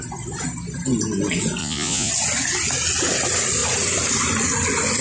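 Shallow stream water splashing and swishing as a man scoops and churns it with his hands, a steady rushing hiss that builds up about one and a half seconds in.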